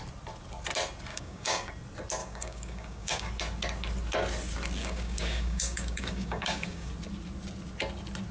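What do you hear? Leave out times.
Irregular small metallic clicks and clinks as steel coil return springs are stretched and hooked onto aluminium drum-brake shoes, some clicks sharp and loud.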